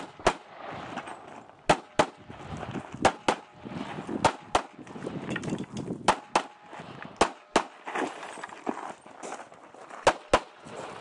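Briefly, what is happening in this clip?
Springfield XDm 5.25 9mm pistol firing about twenty shots, mostly in quick pairs, with short pauses between strings.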